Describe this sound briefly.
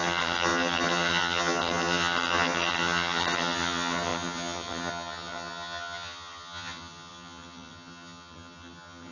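Keikyu 1000 series eight-car train passing over a level crossing, its wheels clattering rhythmically over the rail joints.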